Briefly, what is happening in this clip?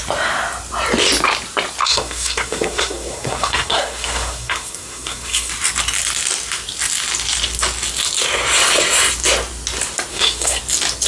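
Close-miked eating sounds from rice cake and dumpling soup.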